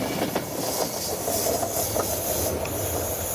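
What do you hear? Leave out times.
Passenger train coaches rolling past close by.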